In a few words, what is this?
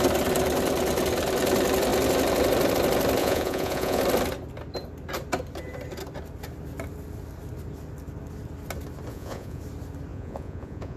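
sewing machine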